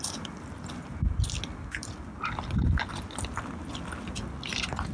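Footsteps crunching on loose gravel and stony ground, with a few low thumps spaced irregularly through it.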